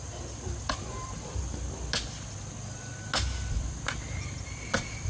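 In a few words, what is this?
hoe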